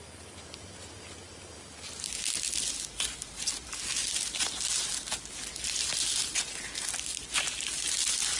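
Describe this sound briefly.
Foam-bead slime (floam) squeezed and pulled apart by hand, giving dense runs of small crackling, crunching pops as the beads rub and burst apart. The crackling comes in two spells.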